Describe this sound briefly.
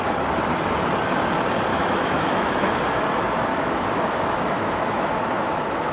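Articulated city bus driving past close by.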